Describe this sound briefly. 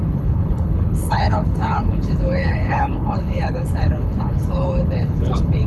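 Steady road and engine noise heard from inside the cabin of a car moving at highway speed.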